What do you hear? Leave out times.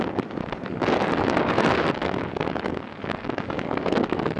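Wind buffeting the microphone of a Yamaha XJ 900 Diversion motorcycle riding along at road speed, a loud rushing that covers the bike's running.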